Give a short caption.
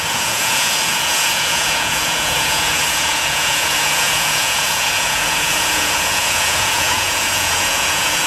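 Small park-railway steam locomotive letting off steam.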